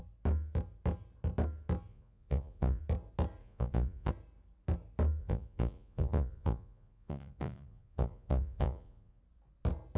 H2Orchester des Mobilen Musik Museums - Instrument Wassertrommeln - temporärer Standort - VW Autostadt
weitere Informationen unter
vw autostadt